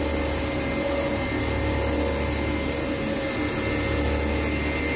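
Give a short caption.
CNC vertical machining centre cutting a steel die block.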